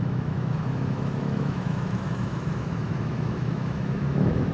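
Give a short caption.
Road traffic heard from a bicycle on a busy city street.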